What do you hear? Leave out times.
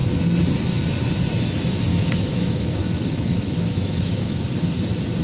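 Steady cabin noise inside an airliner: a low rumble of engines and rushing air, with a faint steady hum above it.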